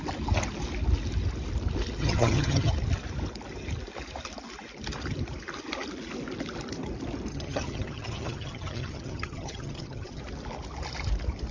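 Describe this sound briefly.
Wind buffeting the microphone.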